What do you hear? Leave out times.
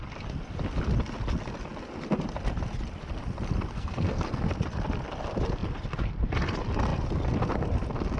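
Wind buffeting the GoPro's microphone on a fast mountain-bike descent of a dirt singletrack, mixed with the tyres rumbling over the ground and short knocks and rattles from the bike as it hits bumps.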